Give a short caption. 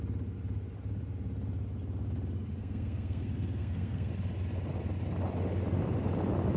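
Small boat engine running steadily with a low hum.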